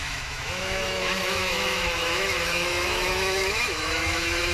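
80 cc racing motorcycle engine running hard at high revs, heard from its onboard camera, the pitch climbing slowly with a sudden drop and recovery a little over three and a half seconds in, an upshift. Wind rumbles on the microphone.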